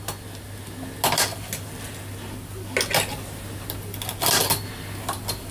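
Scattered sharp metallic clicks of knitting-machine needles and a hand tool against the needle bed of a Brother 950i as stitches are cast off by hand behind the gate pegs, a few clicks a second or so apart over a faint low hum.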